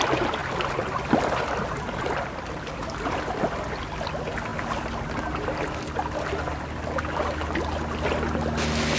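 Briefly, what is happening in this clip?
Small lake water trickling and lapping at a gravel shore, with plastic-bag crinkling as a bag of boilies is handled.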